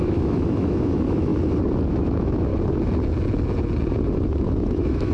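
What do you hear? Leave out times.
Suzuki SV650 V-twin motorcycle riding along a road, recorded by a GoPro's built-in microphone: steady, heavy wind noise on the microphone largely drowns out the muffled engine.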